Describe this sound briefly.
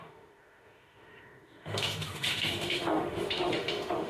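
Soaking water poured off chickpeas from a steel bowl through a mesh strainer, splashing into a stainless-steel sink, with the chickpeas tumbling and clicking into the mesh.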